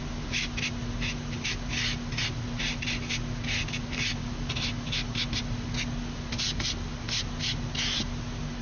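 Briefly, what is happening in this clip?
Flat watercolour brush stroking and dabbing wet paint across paper, a quick run of short scratchy swishes over a steady low hum.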